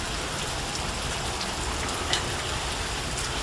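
Steady rain falling, with a few scattered raindrop ticks.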